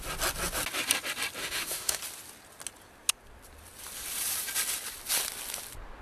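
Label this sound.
hand saw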